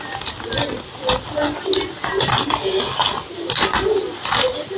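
Pens and pencils lightly clicking and rattling against each other as they are handled and pulled out of a zip pencil case: a scatter of soft, irregular clicks.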